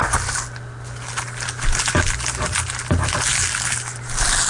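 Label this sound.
card pack wrapper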